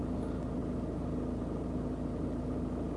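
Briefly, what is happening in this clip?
Steady low hum with one constant tone inside a parked van's cab, with no other events.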